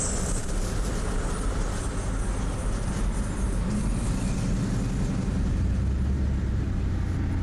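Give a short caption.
Steady road and engine noise of a car driving on a freeway, heard from inside the cabin.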